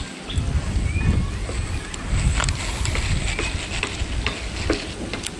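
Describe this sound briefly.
Gusty wind buffeting an action camera's microphone in uneven rumbling gusts, with a few sharp clicks scattered through it.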